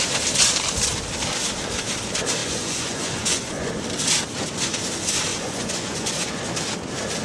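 Crusty snow crunching and scraping as a dog slides face-down through it, pushing itself along with its hind legs. It is a steady rough rushing with louder scratchy scrapes now and then.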